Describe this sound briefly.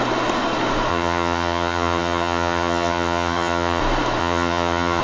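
Food dehydrator's fan running steadily with a low hum.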